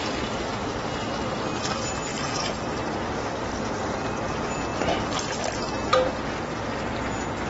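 Reserved pasta water poured from a glass measuring cup into a nonstick skillet of chicken, vegetables and creamy sauce, a faint trickle as a spatula stirs it in, with a light tap about five and a half seconds in.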